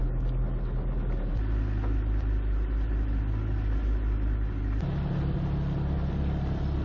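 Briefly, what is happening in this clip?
Mercury outboard motor running steadily under load, pushing a small runabout while towing another boat. The low drone shifts abruptly in pitch several times.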